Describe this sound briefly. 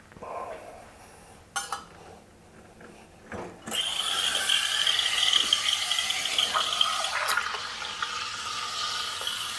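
Espresso machine steam wand steaming milk in a pitcher.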